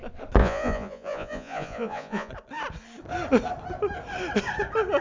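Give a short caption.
People laughing uncontrollably in rapid bursts of giggles and snickers.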